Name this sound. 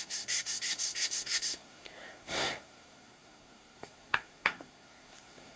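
plastic scraping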